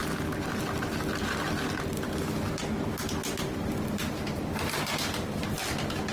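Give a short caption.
Plastic bag of shredded cheddar crinkling as the cheese is shaken out of it into a saucepan.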